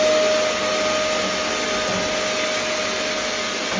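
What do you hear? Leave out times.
Canister vacuum cleaner running at full speed.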